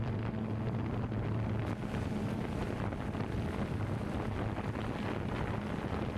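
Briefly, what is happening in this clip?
DJI Phantom 2 Vision+ quadcopter's motors and propellers running with a steady low hum under heavy wind rush.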